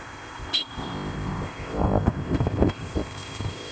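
Red London double-decker bus driving past on a city street, its engine running amid traffic noise, with a brief high squeak about a second in.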